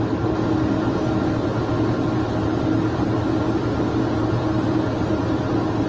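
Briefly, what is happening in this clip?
Steady machine hum with a hiss of air noise, unchanging throughout, with a low hum and a few faint steady whining tones above it.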